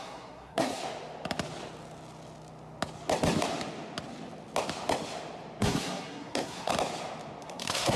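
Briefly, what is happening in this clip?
Aerial fireworks launching and bursting in quick succession.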